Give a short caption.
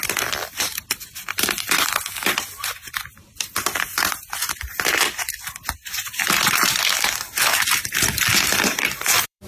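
Hands kneading and pressing slime: a stream of sticky crackles, pops and squelches.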